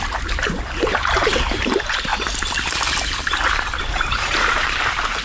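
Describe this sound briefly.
River water trickling and gurgling over shallows, in an uneven stream of small splashy sounds.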